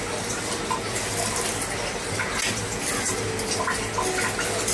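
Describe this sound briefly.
Metal spatula stirring semai vermicelli with sugar and water in a wok, clinking and scraping against the pan.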